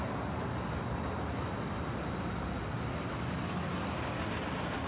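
Steady city street noise: a continuous traffic rumble and hum with a faint steady high whine, growing a little louder near the end as traffic comes closer.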